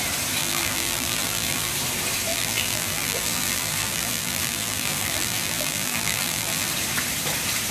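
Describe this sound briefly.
A steady, water-like hiss, like rain or running water, with a few faint ticks scattered through it.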